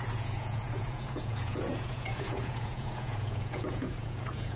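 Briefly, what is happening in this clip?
Duck pieces sizzling in a clay pot while a wooden spatula stirs and scrapes through them and the dark soy sauces, with frequent short knocks of the spatula against the pot. A low steady hum runs underneath.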